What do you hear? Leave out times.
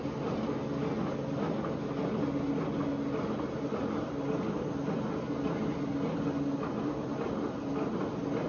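Plastic-recycling machinery running steadily, a loud continuous mechanical hum from its motor and gearbox.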